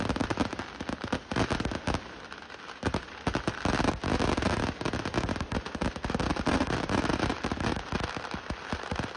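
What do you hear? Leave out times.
Kerala temple vedikettu fireworks: a dense barrage of firecracker and aerial shell explosions, rapid overlapping bangs and crackling.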